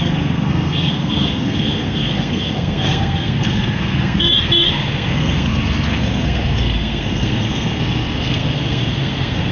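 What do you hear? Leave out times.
Street traffic passing steadily, with vehicle horns tooting.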